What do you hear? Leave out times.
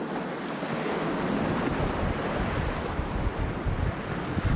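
Whitewater rapids rushing and churning around a kayak running a rapid.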